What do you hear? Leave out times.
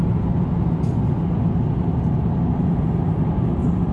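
Steady cabin noise of a Philippine Airlines jet airliner in cruise flight: an even, low rush of engines and airflow heard through the fuselage by the window.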